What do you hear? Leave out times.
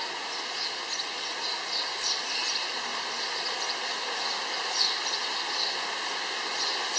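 Outdoor ambience: a steady background hiss with many short, high chirps from small birds scattered irregularly throughout.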